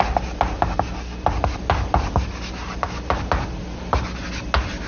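Chalk writing on a blackboard: a run of sharp, irregular taps and short scrapes, a few every second, over a faint steady hum.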